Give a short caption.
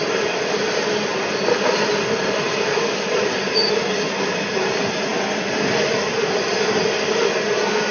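Train rolling past: a steady noise of wheels running on the rails, with no horn and no clear clickety-clack rhythm.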